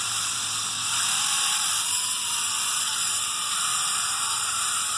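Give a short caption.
Small electric motors and gears of a motorized toy Cat skid steer whirring with a high buzz as it drives in sand, the pitch wavering up and down.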